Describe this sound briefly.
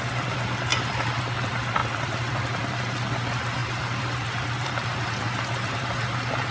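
Pot of sinigang soup simmering on the stove: a steady bubbling hiss over a steady low hum.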